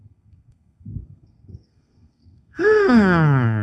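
A person's voice giving one long sigh-like 'ahh' near the end, rising briefly and then sliding steadily down in pitch for about a second.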